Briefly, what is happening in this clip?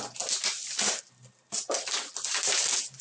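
Clear plastic stretch wrap crinkling and tearing as it is pulled off a cardboard box, in quick irregular crackles.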